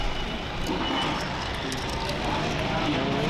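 A motorcycle engine idling steadily, with wind buffeting the microphone in a gust at the start and low voices nearby.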